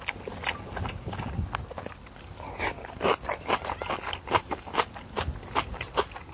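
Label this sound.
noodle slurping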